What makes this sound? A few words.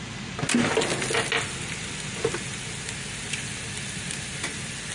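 kitchenware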